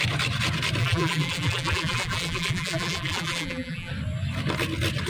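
Garlic cloves rubbed hard and fast on a flat stainless-steel hand grater, a rhythmic rasping of about six strokes a second. The strokes stop about two-thirds of the way through, leaving only a few scattered scrapes.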